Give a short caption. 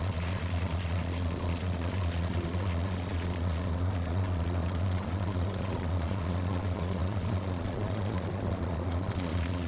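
Vehicle driving steadily along a gravel road: a constant low engine drone with a haze of road noise, unchanging throughout.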